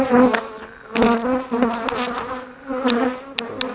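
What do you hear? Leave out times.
Honeybees buzzing over an open hive, the buzz swelling and shifting in pitch as individual bees fly close.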